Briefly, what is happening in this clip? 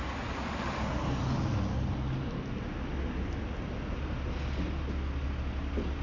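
Street traffic: vehicles passing with a steady low rumble.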